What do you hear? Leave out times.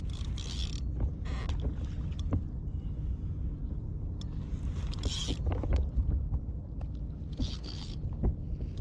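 A fishing reel being cranked and a kayak creaking while a big meagre is played on a bent rod. Clicks and creaks sit over a steady low rumble of water against the hull.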